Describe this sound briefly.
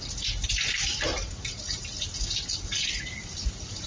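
Water from a garden hose splashing and dripping onto wet rags, coming and going in irregular bursts as they are rinsed.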